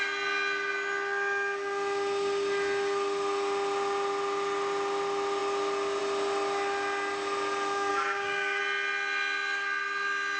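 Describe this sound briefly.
Multi-spindle 4-axis CNC wood router running, its row of spindles making a steady, high whine of several pitches at once while the bits carve wooden chair legs turning on rotary axes, over a noisy rasp of wood being cut.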